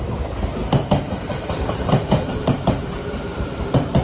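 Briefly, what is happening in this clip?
TRA TEMU1000 Taroko Express tilting electric multiple unit passing slowly.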